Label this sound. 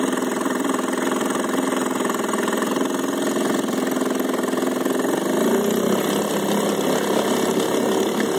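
outboard motor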